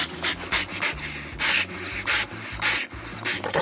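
A person breathing in and out of a balloon: a quick, irregular series of short airy breath hisses, some a little longer than others.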